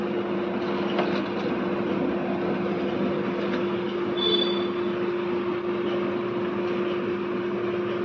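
A steady machine hum: two constant low tones under an even rushing noise, with a brief faint high tone about four and a half seconds in.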